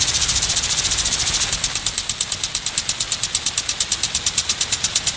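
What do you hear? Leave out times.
Large impact sprinkler running: its swinging arm strikes the water jet in a rapid, even ticking over the hiss of the spray.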